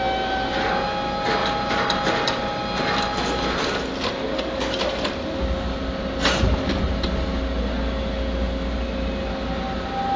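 Machine-shop noise: several steady whining machine tones with scattered metal clicks and knocks as a heavy steel blank on a crane sling is fitted into a lathe chuck. A low rumble sets in about five and a half seconds in, and a single sharp metal clank comes about a second later.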